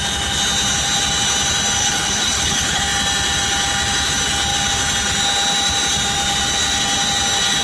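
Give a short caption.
CH-47 Chinook tandem-rotor helicopter in flight, heard from inside its cargo bay with the rear ramp open.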